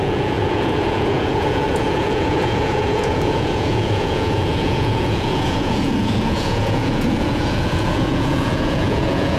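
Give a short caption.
BART train heard from inside a moving car at speed.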